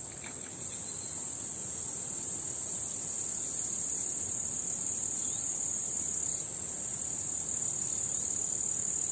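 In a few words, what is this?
insects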